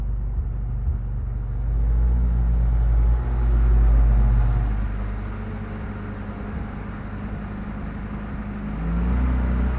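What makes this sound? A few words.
car engine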